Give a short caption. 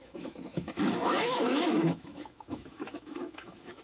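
Zipper of a hard-shell sharpener carrying case being pulled open in two rasping pulls.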